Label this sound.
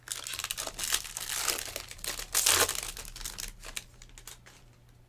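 card pack wrapper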